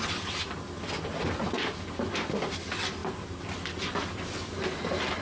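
Irregular rustling and crinkling of paper and a plastic treat bag being handled, a scatter of short crackles.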